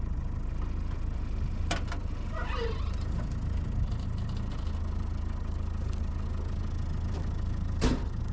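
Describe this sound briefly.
A vehicle engine running steadily with a low hum. There are a few sharp clicks.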